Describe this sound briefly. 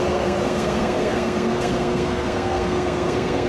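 ITX-Saemaul electric train's steady hum as it pulls out.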